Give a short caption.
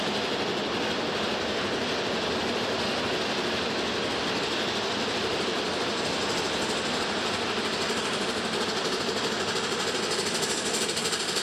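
NZR Ka class 4-8-4 steam locomotive 942 working hard as it approaches, its exhaust loud and continuous.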